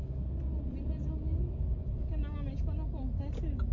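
Steady low rumble of a car's engine and tyres heard from inside the cabin while driving slowly in traffic, with voices talking low in the car.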